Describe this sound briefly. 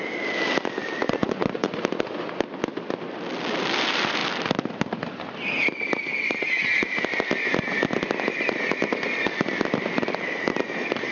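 Fireworks display: dense crackling and popping of bursting shells.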